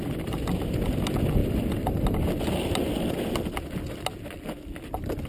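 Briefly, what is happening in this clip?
Mountain bike rolling fast down a rocky dirt trail: wind noise and tyre rumble over gravel on a GoPro's microphone, with frequent sharp clicks and rattles from stones and the bike.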